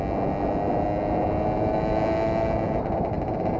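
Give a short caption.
Simson S60 moped's two-stroke single-cylinder engine running under way.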